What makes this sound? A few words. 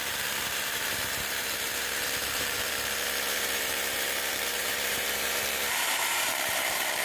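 hammer drill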